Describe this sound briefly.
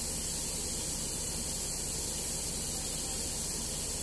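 Steady, even hiss with a low rumble beneath it, heard from inside a parked vehicle's cab.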